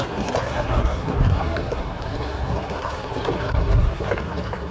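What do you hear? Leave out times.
Small waves lapping and splashing against shoreline rocks, with a few small clicks and a low steady hum underneath.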